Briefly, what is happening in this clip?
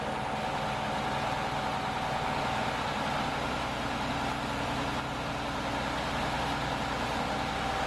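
Mack E6 11-litre inline-six turbo diesel of a 1989 Mack RB688S dump truck running at a steady speed while the PTO-driven hoist raises the dump bed.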